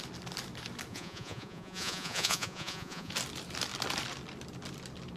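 Paper pages of a book being leafed through and rustled while searching for a passage, with the busiest bursts of rustling about one and a half and three and a half seconds in.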